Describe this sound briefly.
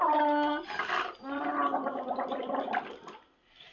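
A child blowing through a drinking straw into a cup of soapy bath water, making a loud bubbling gargle with a hum that rises and falls in pitch.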